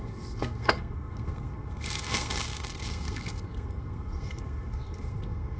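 Scooter packaging being handled: two sharp clicks about a second in, then about a second and a half of rustling, over a steady low rumble.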